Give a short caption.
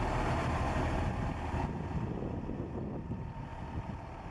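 Peterbilt bucket truck's diesel engine idling steadily.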